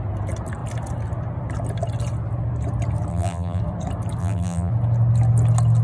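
91% alcohol pouring in a thin stream from a bottle into a glass jar, trickling and splashing into the liquid already in it. Under it runs a steady low rumble of road traffic that grows louder near the end.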